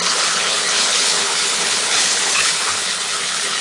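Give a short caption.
Chopped onion and tomato frying in oil in a stainless steel pan, with a spatula clicking and scraping against the pan as it is stirred.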